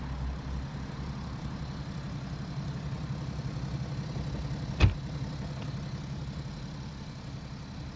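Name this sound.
car door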